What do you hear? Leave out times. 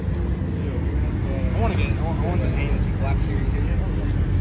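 Nissan GT-R's twin-turbo V6 passing close at a crawl.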